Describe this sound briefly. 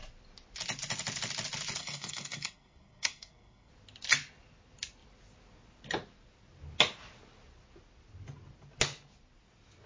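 Olympia mechanical adding machine with its case off.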